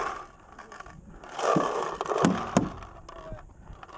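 Paintball markers firing: three sharp pops within about a second near the middle, over a steady noisy background.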